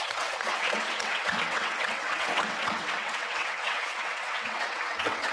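Audience applauding, steady clapping that starts at once and dies down near the end.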